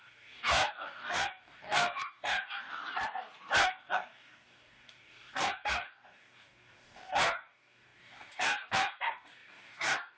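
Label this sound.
dog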